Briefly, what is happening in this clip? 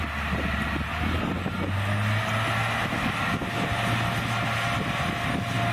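Caterpillar 950H wheel loader's six-cylinder diesel engine pulling hard as the loader drives with a bucket of sand.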